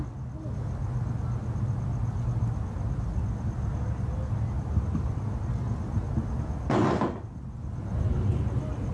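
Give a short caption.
Four loud, sharp clattering knocks spaced irregularly over a steady low hum, typical of a stunt scooter hitting concrete.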